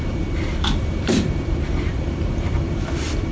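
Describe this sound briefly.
Close-up eating of a chocolate muffin, pieces torn off by hand and bitten: scattered sharp clicks.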